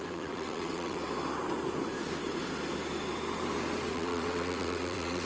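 Sports motorcycle's engine running steadily at a cruise, with wind and road noise over the rider's microphone.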